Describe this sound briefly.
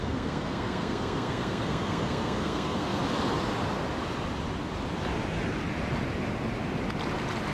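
Ocean surf breaking and washing up a sandy beach, a steady rush of noise, with wind on the microphone.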